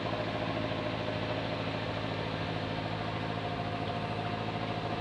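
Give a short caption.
Boat engine running steadily at an even pitch.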